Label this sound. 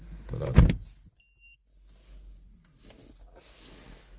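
car door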